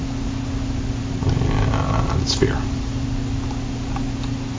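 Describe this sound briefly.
A steady low hum.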